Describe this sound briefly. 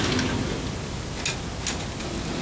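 N scale model freight cars being handled by hand on the track: a faint rustle with many small ticks.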